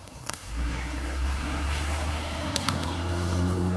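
A motor vehicle's engine running with a steady low hum, coming in about a second in, with a few sharp clicks over it.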